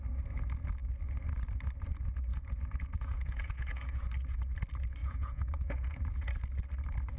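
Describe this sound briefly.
Mountain bike ridden over a rough dirt trail: a steady low rumble of wind and ground vibration on the bike-mounted microphone, with frequent small knocks and rattles as the bike jolts over bumps.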